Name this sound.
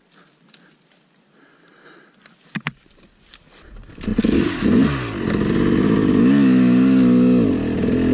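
dirt bike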